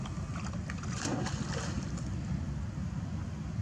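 Water splashing and lapping as monkeys swim and paddle in a shallow pond, with a brief louder splash just over a second in, over a steady low rumble.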